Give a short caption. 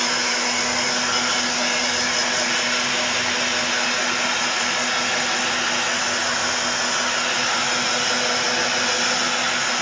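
Hair dryer with a diffuser blowing steadily, a constant rush of air over a low motor hum, drying freshly sprayed paint on a painting.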